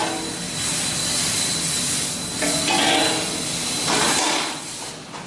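CNC press brake working, with a hissing noise that swells and fades. Over it, a steel sheet clanks and rattles against the tooling as it is handled, and there is a sharp knock near the end.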